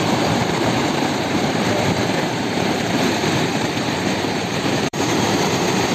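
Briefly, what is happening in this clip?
River in heavy flood, the fast turbulent water rushing and churning in a steady noise.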